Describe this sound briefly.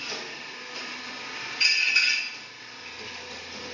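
Metal-on-metal clanks and knocks in a workshop, a few irregular strikes.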